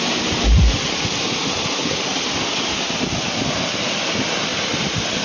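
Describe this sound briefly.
Waterfall pouring onto rocks: a steady rushing hiss of falling water.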